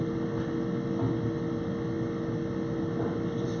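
Steady electrical hum with a couple of constant tones over faint room noise.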